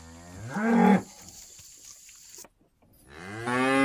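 Cows mooing: two long moos about two and a half seconds apart, each rising in pitch and growing louder before breaking off.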